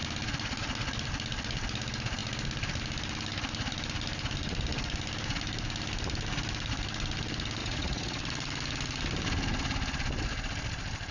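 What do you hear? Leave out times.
Antique Flying Merkel motorcycle engine running steadily at idle, its firing pulses continuous.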